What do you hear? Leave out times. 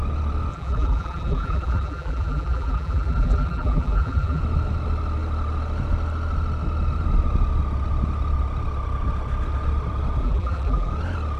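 Triumph Tiger 800 motorcycle's three-cylinder engine running steadily as the bike rides over a rough grass and gravel track, heard from the rider's helmet, with a deep rumble and a steady high whine that drifts slowly up and down in pitch.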